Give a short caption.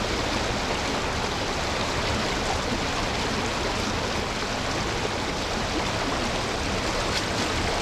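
Steady rush of running water, an even noise with no breaks or changes in loudness.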